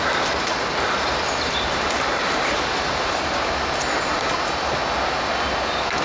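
Steady outdoor noise of a river from a boat, an even wash with no clear pitch, and a faint click near the end.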